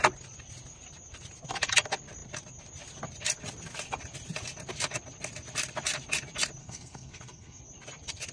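Pliers and a metal spring hose clamp clicking and clacking against the plastic coolant reservoir and its hose fitting as the hose is worked back on: scattered short clicks in small clusters, busiest in the second half.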